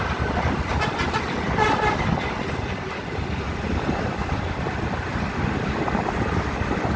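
Steady low rumble of road traffic and truck engines on the move, with a vehicle horn sounding: one long blast ending just after the start and a short toot about one and a half seconds in.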